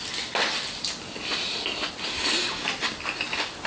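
Mouth sounds of biting into and chewing a birria taco: a sharp bite about half a second in, then chewing with many small clicks and smacks.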